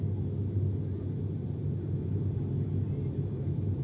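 Steady low drone of an IndiGo ATR 72-600's turboprop engine and propeller, heard inside the cabin as the plane climbs after takeoff.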